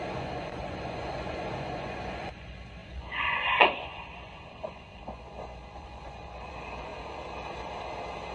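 Steady road and cabin noise of a car on the move, heard through a dashcam, with a short loud burst about three and a half seconds in. The sound cuts off suddenly near the end.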